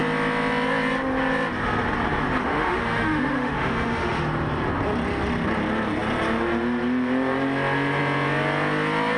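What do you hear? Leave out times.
Porsche 911 RSR race car's flat-six engine heard from inside the cabin under hard track driving, its note climbing through the revs and dropping sharply at each gear change, with several upshifts and a run of downshifts for a corner.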